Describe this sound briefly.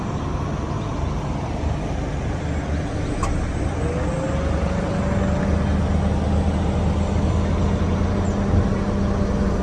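Road vehicle running, with a steady road-and-engine rumble.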